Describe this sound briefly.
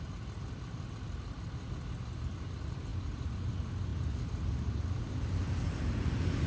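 Police motorcycles and other vehicles of a slow motorcade passing, their engines running.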